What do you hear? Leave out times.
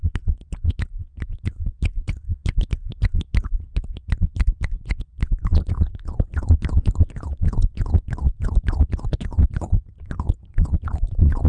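Wet mouth sounds made right on a handheld recorder's microphones: rapid lip smacks, tongue clicks and licking of the mic, a dense patter of sharp clicks with heavy low thumps where the lips touch the capsules.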